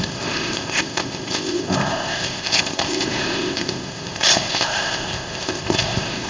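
A cardboard box being handled and worked open by hand: faint scrapes, rustles and small clicks, with one sharp snap about four seconds in.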